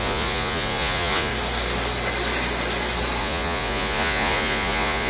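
Aquarium bubbler and filter running: a steady bubbling hiss over a low hum, with one sharp click a little under one and a half seconds in.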